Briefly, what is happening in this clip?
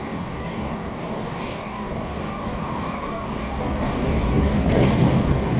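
SMRT C151 metro train running along the track, heard from inside the carriage: a continuous rumble of wheels on rail with a steady high hum.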